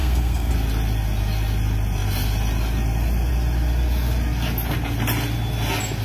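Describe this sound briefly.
Radio-controlled model Volvo excavator working, with a steady low engine-like hum, and a few sharp knocks as soil and stones drop into the plastic bed of a toy dump truck.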